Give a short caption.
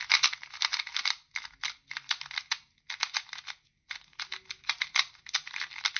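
YJ MGC magnetic 2x2 speed cube being turned quickly by hand: a soft knock or two as it is picked up.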